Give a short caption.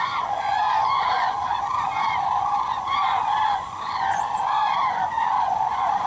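A large flock of common cranes calling in flight.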